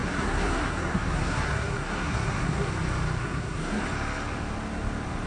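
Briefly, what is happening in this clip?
Ride noise from a motor scooter moving slowly through wet city traffic: a steady low rumble of engine and road noise with a haze of traffic.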